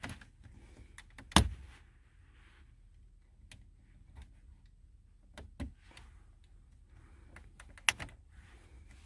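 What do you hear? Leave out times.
Irregular sharp plastic clicks and knocks as a removal tool hooked on a Toyota Tacoma's push-to-start button is pulled and worked against the dash trim, about nine in all.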